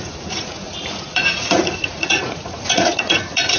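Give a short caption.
Slotted metal spoon stirring boiled chicken pieces in an aluminium pot, with irregular scrapes and clinks against the pot over a low hiss from the hot liquid.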